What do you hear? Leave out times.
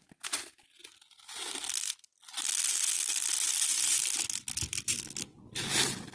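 Plastic zip-lock bags crinkling and pearl beads pouring and rattling into the compartments of a clear plastic grid organizer box. The sound comes in several bursts.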